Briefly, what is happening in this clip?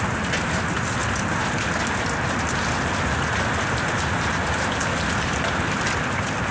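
Steady rain falling, an even hiss full of fine drop ticks.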